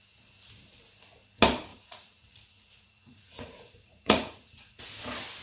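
Wooden spatula knocking against a stainless steel pot as shredded abacha is stirred, with two sharp knocks louder than the rest. Near the end a steady sizzle starts: the first sound of the abacha warming up on high heat.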